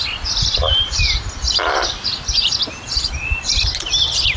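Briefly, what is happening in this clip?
Small songbirds chirping all through, with two short, harsh low calls from a raven.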